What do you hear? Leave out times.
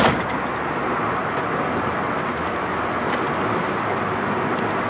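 Car interior noise while driving downhill: a steady roar of tyres on the road with the engine underneath.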